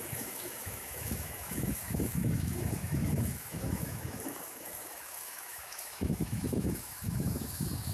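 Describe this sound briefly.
Heavy rain falling in a thunderstorm, with thunder rumbling in uneven low waves that fade and swell again.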